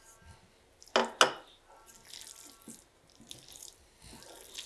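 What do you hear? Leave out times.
A hand squishing and kneading marinated fish pieces with flour, rice flour and chopped coriander in a bowl.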